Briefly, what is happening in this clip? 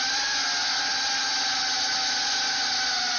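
FPV drone's brushless motors and propellers whining steadily, the pitch wavering slightly with throttle changes, picked up close by the onboard action camera.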